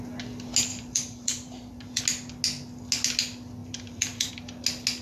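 Sharp, irregular metallic clicks, about twenty in five seconds, from a spinning reel's exposed gears and crank shaft being turned and fitted together by hand during reassembly.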